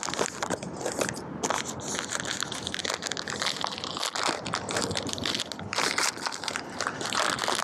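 Quick, continuous crinkling and crackling of a bag being opened and handled close to the microphone as an EMP cloth is taken out of it.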